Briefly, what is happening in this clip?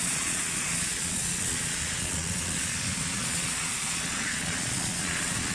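High-pressure wash lance spraying water against a car's alloy wheel and the wet concrete floor: a steady loud hiss with splashing, rinsing the wheel cleaner off the rim with clear water.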